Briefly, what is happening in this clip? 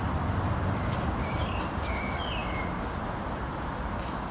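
Street ambience.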